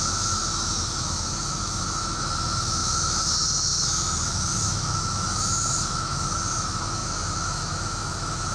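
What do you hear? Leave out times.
Chorus of 17-year periodical cicadas: a steady, even insect drone, with a higher hissing layer that swells louder several times.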